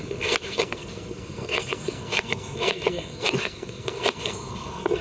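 Kitchen knife slicing an onion on a wooden cutting board: about six sharp knocks of the blade hitting the board, irregularly spaced half a second to a second apart.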